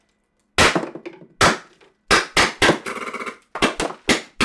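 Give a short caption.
Tiberius T8.1 CO2 paintball gun firing a magazine of Bulls Breaker balls into a plaster head dummy: about a dozen sharp cracks of shots and hits.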